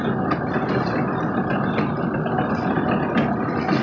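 Boat motor running low and steady, with a few faint clicks.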